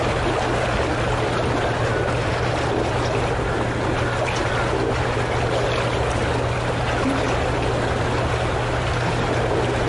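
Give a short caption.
Small waves lapping and splashing against the pier just below the camera, an even wash of water sound, with a steady low hum underneath.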